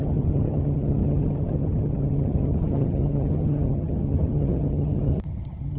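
Wind buffeting the camera microphone as a bicycle coasts fast down a mountain road, a loud, steady low rushing. About five seconds in, the rush drops suddenly.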